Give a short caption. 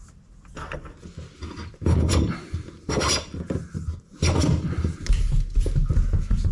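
Handling noises of electrical wiring work: cable rubbing and scraping as it is pulled through metal conduit and worked into a junction box, with clicks and knocks.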